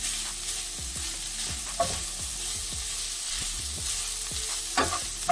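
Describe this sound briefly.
Ground chicken and vegetables sizzling in a skillet while a wooden spoon stirs and scrapes them around the pan, with a few sharp knocks of the spoon against the pan.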